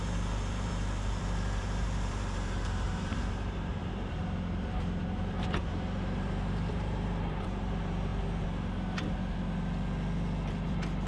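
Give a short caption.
Tractor engine running steadily.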